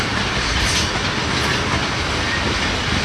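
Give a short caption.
Diesel freight train passing.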